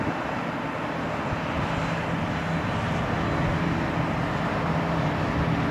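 Claas Jaguar self-propelled forage harvester chopping grass from a swath, with a tractor and silage trailer running alongside: a steady heavy engine drone.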